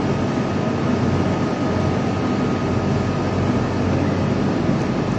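Steady background noise: a low hum under an even hiss, with no separate events.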